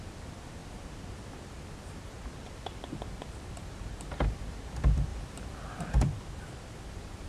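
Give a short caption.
Computer keyboard typing and mouse clicks picked up with dull thumps, in several short bursts.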